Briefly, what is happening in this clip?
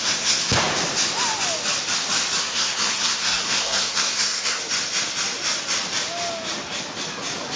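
Narrow-gauge steam train rolling past.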